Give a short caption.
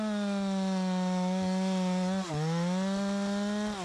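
Stihl two-stroke chainsaw idling and revving.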